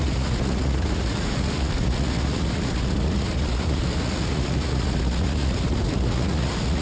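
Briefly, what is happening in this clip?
Girlevik waterfall close by: the loud, steady rush of water cascading down the rocks, heavy in the low end.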